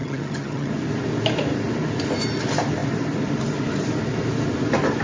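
Drumstick-flower pakoras frying in hot oil in a metal kadai: a steady sizzle, with a few light clinks of a perforated metal slotted spoon against the pan as the fried pakoras are lifted out.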